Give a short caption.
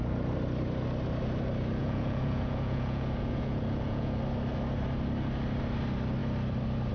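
An ATV engine running steadily at trail speed.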